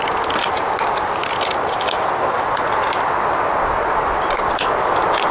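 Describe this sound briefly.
Hand-forged Yakut knife carving shavings from a birch wooden sheath insert: a string of short, crisp cutting snicks at irregular intervals over a steady background hiss.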